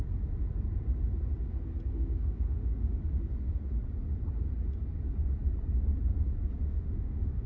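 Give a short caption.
Steady low rumble of a car driving, heard from inside the cabin.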